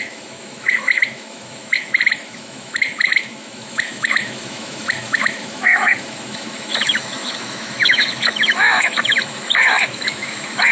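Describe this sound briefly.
Bird calls: short chirping, squawking notes repeated irregularly, in quick clusters, over a steady high hiss.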